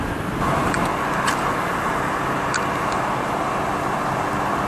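Steady outdoor background noise, with a few faint short clicks scattered through it.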